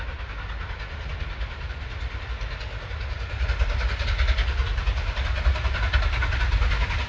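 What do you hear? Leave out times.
Steam locomotive working a train.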